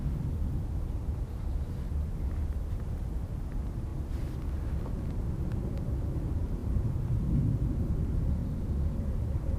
the horn is heard! goodbye! see you!
NM, USA